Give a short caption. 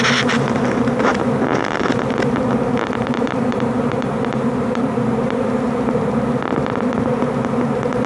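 A honeybee swarm in flight: the steady hum of many bees' wings.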